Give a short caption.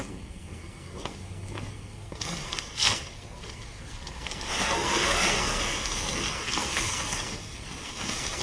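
Rustling and handling of nylon tent fabric, with a few scattered clicks and knocks.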